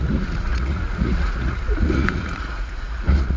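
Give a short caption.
Wind buffeting the microphone over water sloshing around a sea kayak as it is paddled through choppy sea.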